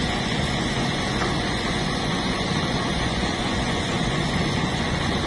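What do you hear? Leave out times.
Tow truck's engine running steadily.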